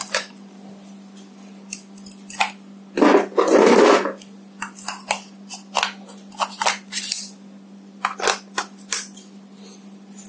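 Clicks and scraping of camera lens mounts as a lens and mount adapter are twisted off an EOS M camera body and a speed booster adapter with the lens is fitted on. There are scattered sharp clicks, with a louder rattling scrape about three to four seconds in.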